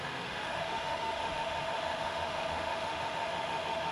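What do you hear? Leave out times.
Metal lathe running.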